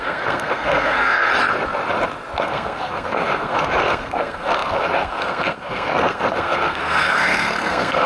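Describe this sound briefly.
Bicycle riding along a rough, cracked asphalt road: steady tyre and rolling noise with the frame rattling, broken by irregular clicks and knocks as it goes over bumps.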